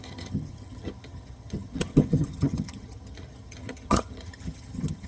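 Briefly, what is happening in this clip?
Split birch firewood thrown by hand from a trailer onto a woodpile.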